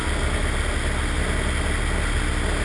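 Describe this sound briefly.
Ski-Doo Rev XP snowmobile engine running at high revs through deep powder.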